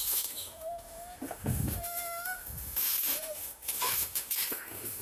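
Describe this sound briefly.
Cardboard shipping box being pulled and torn open by hand, with several loud bursts of tearing and rustling cardboard and packing tape.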